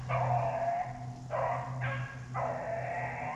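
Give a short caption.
Hunting beagle baying.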